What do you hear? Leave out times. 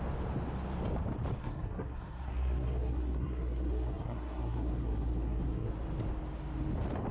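Heavy tow truck driving at road speed, heard from its roof: a steady low engine drone under road and wind rumble.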